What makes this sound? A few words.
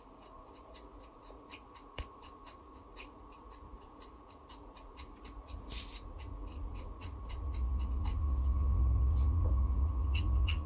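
blade scraping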